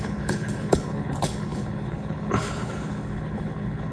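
A few faint sharp clicks in the first second and a half and a short soft rustle a little after halfway, over a low steady hum. These fit the band-selector push-buttons of a Marc Pathfinder NR-52F1 multiband receiver being pressed while it changes to medium wave.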